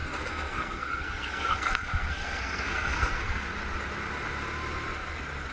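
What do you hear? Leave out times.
Go-kart engine heard from onboard the kart at racing speed, its note rising and falling with the throttle through the corners, over a low rumble of wind on the microphone.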